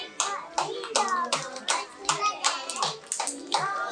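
Hand clapping, a quick uneven run of sharp claps, mixed with young children's high voices calling out.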